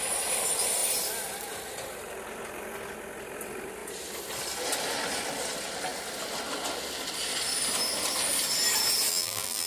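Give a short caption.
Caterpillar 424B backhoe loader's diesel engine running as its backhoe bucket drags through the track ballast, with a steady, loud scraping and rattling of stones.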